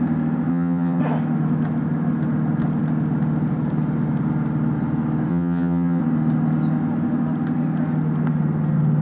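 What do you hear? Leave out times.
Bus engine heard from inside the cabin, running steadily with light rattles and clicks from the bus interior.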